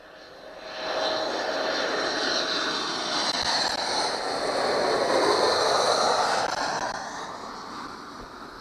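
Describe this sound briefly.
Jet airliner flying low overhead on its landing approach.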